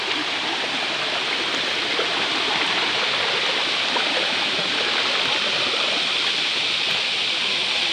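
Fast-flowing river water rushing steadily over rocks, growing a little louder about two and a half seconds in.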